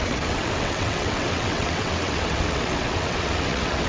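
Chatterbox Falls waterfall rushing: a steady, unbroken wash of falling water.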